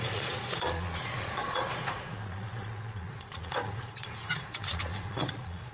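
Ratchet strap buckle being worked on a hay load: sharp metallic clicks, a few spread out and then a quick run of them near the end, over a steady low hum.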